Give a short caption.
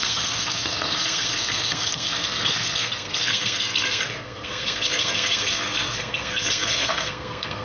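Wooden disc spinning on a belt-driven wood lathe while a hand-held chisel cuts into it: a steady scraping of the tool on the wood over the running machine.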